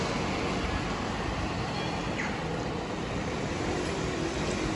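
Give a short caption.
Steady low rumble of city street noise, with a vehicle running.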